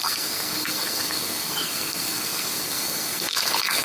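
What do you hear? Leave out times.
Water splashing and dripping close to a kayak.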